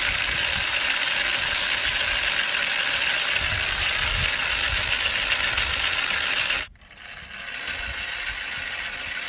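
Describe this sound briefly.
775 DC motor spinning the gear train of a homemade radial-style engine model, running with a steady whir.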